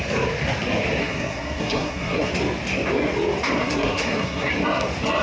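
Domestic pigs, a sow with her suckling piglets, grunting in short irregular calls that come more often in the second half.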